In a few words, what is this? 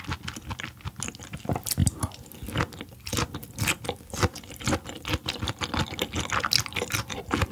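chewing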